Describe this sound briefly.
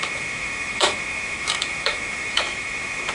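Long metal screwdriver clicking and tapping against the metal fins of a Noctua NH-L12 low-profile CPU cooler and its spring-loaded mounting screw while it is fished into place to catch the screw.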